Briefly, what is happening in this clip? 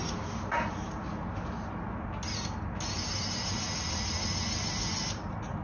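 Small motor of an RC truck's rollback bed whirring as the flatbed tilts back into a ramp.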